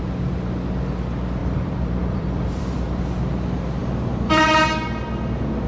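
A vehicle horn sounds one short toot, about half a second long, near the end, over a steady low hum of street traffic.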